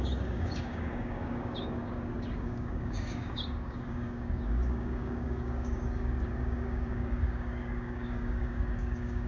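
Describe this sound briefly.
A steady low hum holding two even tones over a low rumble that swells and fades, with a few faint, short high chirps now and then.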